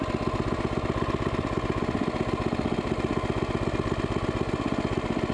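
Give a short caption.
Small motorbike engine running at a steady speed.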